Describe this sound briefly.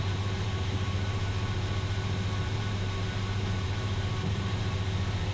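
Electric motor of a workshop machine running with a steady, loud mains hum.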